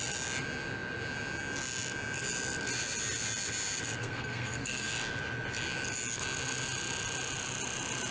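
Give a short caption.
Ultrasonic probes driven by a function generator.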